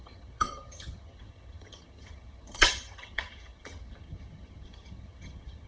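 Kitchen scissors cutting into the shell of a king crab leg: a few separate sharp snips and cracks, the loudest about two and a half seconds in.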